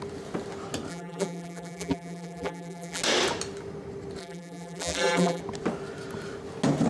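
Staple gun firing staples to fix a wire hanging loop into a wooden frame: sharp snaps a little over two and a half seconds in, again about four and a half seconds in, and a close pair near the end.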